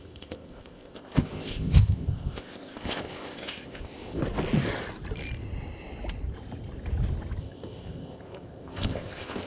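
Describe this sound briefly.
Wind buffeting the microphone and water slapping against the hull of a bass boat, with scattered clicks and knocks from handling a spinning rod and reel.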